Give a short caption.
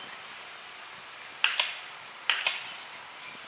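Birds chirping over steady background noise.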